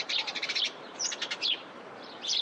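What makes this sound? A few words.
bird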